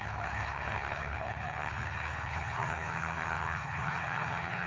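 A Goodyear GZ-20A blimp's two piston engines run steadily with their propellers turning, giving a loud, even, low hum.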